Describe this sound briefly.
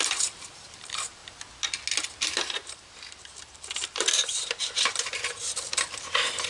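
Plastic clicks, taps and scraping as a metal pick pries apart the snap-together housing of a VW TDI's plastic fuel pickup and level-sender assembly. The clicks come irregularly throughout.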